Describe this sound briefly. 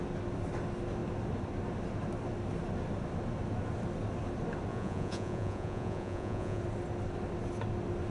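Icebreaker's engines running steadily, heard inside the passenger cabin: a constant hum over a low rumble, with a few sharp knocks as the ship makes its way through drift ice.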